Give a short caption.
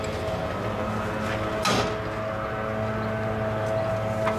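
Hand tools and metal parts knocking as the crash bumper's bolts are checked and snugged.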